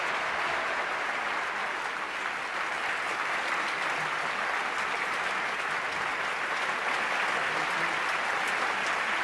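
Audience applauding: dense, steady clapping that swells up in the first moment and then holds.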